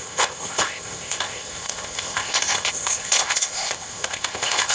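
Light metal and glass clinks and taps from a tin candle lantern being put together: its glass globe sits on the tin base, and the tin shade is fitted on top. The clicks are scattered at first and come thicker in the second half.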